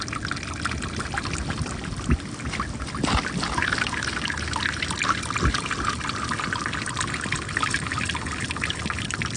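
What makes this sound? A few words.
water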